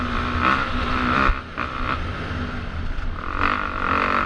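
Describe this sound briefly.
Enduro motorcycle engine heard from on the bike, revving up and falling back again and again as the rider works the throttle along a rough dirt trail, with occasional sharp knocks from the bumps.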